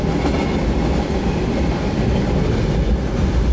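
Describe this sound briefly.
Double-stack intermodal freight cars rolling steadily past on the main track, a loud, continuous low rumble of steel wheels on rail.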